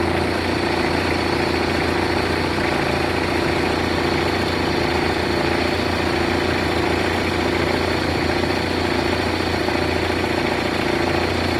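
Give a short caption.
A motor vehicle engine running steadily at an even, low speed, a constant hum that neither revs up nor dies away.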